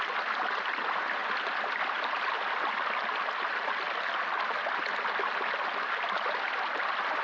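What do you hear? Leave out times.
Small rocky stream running over stones in a shallow spill, a steady rush of water with no change.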